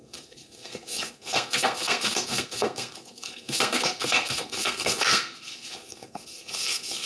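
Tarot deck being shuffled by hand: a rapid patter of card clicks in two runs, between about one and five seconds in, with softer card and paper handling after.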